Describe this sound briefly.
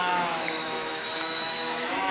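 Electric motor and propeller of a small EPP foam RC plane buzzing in flight, the pitch rising and falling continually as the throttle changes and the plane swoops past.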